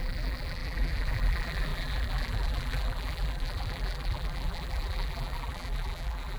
保安街二段267巷2弄, Shulin District, New Taipei City - Birds with high-speed rail
Birds with high-speed rail, The high-speed train traveling out from the tunnel after., Binaural recordings